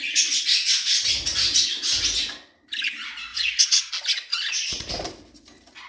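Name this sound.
budgie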